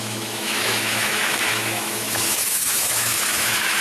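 Skis scraping and hissing on hard-packed snow as a giant slalom racer carves turns close by. The sound comes in two swells, the second louder.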